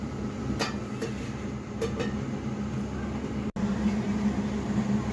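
Ground onion paste frying in ghee in a pan, with a steady sizzle as a spatula stirs it, and a few sharp knocks of the spatula against the pan. A steady low hum runs underneath.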